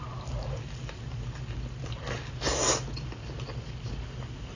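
A person chewing a soft mouthful of burrito with guacamole, with faint wet mouth clicks and one short louder hiss about two and a half seconds in.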